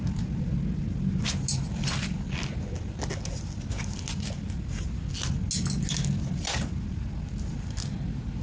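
Scattered light clicks and ticks of small tools and wire being handled, about ten in all with the sharpest a little past the middle, over a steady low background rumble.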